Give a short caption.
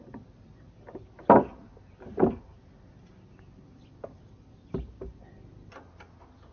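Heavy squared timber beam being shoved by hand across wooden sawmill bunks: scraping and knocking of wood on wood.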